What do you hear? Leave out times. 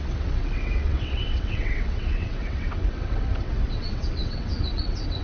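Small songbirds chirping and singing in short, quick phrases, again and again, over a steady low rumble.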